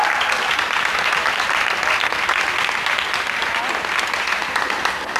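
Audience applauding in a gymnasium, the clapping slowly thinning and fading toward the end. A single rising cheer from a spectator sounds right at the start.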